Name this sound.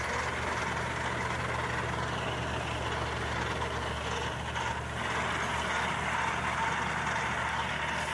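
tractor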